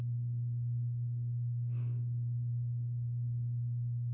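A loud, steady low electrical hum, one unchanging tone, with a brief faint hiss about two seconds in.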